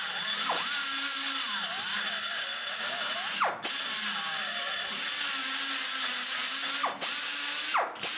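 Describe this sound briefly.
Die grinder spinning a long-shank carbide burr into the exhaust port of an aluminum small-block Chevy cylinder head, its pitch wandering as it cuts the port roof. Several times it is let off briefly, the whine dropping in pitch before it spins up again.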